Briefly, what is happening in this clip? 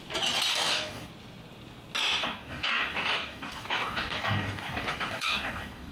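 Ceramic plates being dried with a cloth and put away into a kitchen cabinet. Two short rubbing swishes from the towel come first.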